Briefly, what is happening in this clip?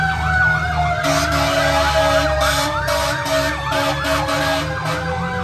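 A Federal Q mechanical siren on a fire engine, repeatedly wound up and left to coast down.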